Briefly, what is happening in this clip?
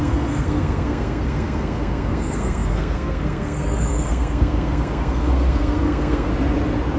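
Steady low rumble of road traffic with a constant hum running through it.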